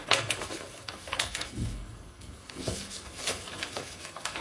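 Stiff silver and gold kraft paper crackling and rustling as it is folded and pressed flat by hand: scattered sharp crinkles, with a quieter spell about two seconds in.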